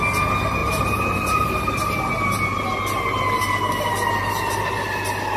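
A siren wailing: its pitch holds high, then slides slowly and steadily down through the second half. A steady low hum lies underneath, with faint ticks about twice a second.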